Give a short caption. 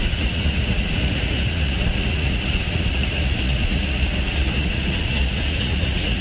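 Freight train rolling past, a string of loaded coal hopper cars.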